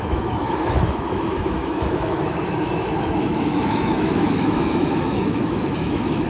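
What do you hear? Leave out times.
F-16 jet engines running on the ramp: a steady, loud rush of engine noise with a thin high whine.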